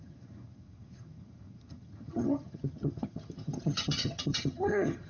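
A child's voice making silly noises and short bursts of laughter, starting about two seconds in and loudest near the end.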